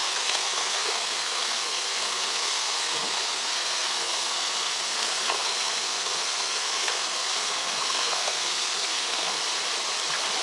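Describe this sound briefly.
Two thin waterfalls pouring into a shallow rocky pool: a steady rush of falling water.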